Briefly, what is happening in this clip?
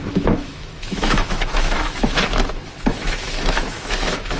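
Handling noises in a small room: a box and loose papers being moved and leafed through, with scattered light knocks and rustles.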